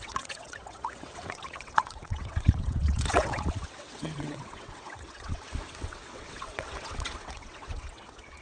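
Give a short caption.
River water lapping and splashing softly around hands releasing a brown trout.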